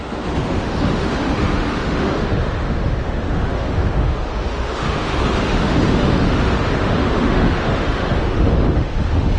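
Small Atlantic surf waves breaking and washing up the sand, with wind buffeting the microphone. The surf grows louder about halfway through.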